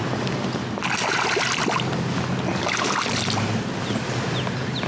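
Hooked largemouth bass splashing and thrashing at the water's surface while being played in, in two bursts: one about a second in and another around three seconds in.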